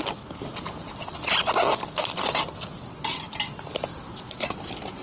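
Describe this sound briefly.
Pieces of aluminium foil tape being handled, torn and pressed around foam pipe insulation.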